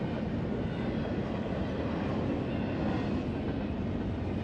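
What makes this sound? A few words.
freight train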